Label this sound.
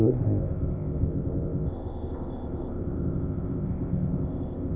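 motorcycle engine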